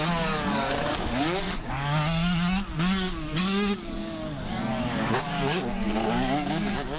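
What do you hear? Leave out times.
Several motocross dirt bikes riding a dirt track at once. Their overlapping engine notes keep rising and falling as the riders accelerate, shift and ease off for the corners.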